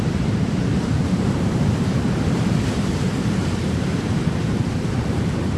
Humboldt County, CA, USA - PETROLIA BEACH, THANKSGIVING DAY 2013
roar of Pacific ocean on the beach in Petrolia, Ca
28 November, 14:57